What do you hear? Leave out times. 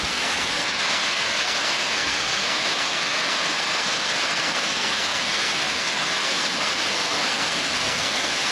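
Waterfall: a steady, even rush of falling water.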